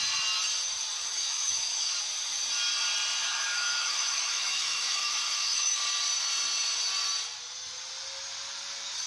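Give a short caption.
Corded electric power tool cutting ceramic floor tiles, its motor whining steadily under load.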